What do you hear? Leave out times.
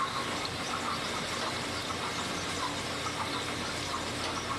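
Honing machine running steadily, its spinning mandrel cutting the inside of a new bushing in an MGB rocker arm as the arm is hand-fed on it to bring the bore to size. A constant motor hum with the scraping hiss of the hone.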